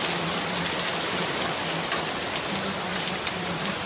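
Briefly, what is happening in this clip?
Steady rain falling: an even hiss of drops with a few sharper drop ticks, and a faint low hum that comes and goes beneath it.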